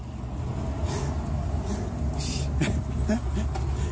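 Steady low outdoor rumble picked up by a handheld camera's microphone, with a few short hissy rustles, the loudest about two and a half seconds in.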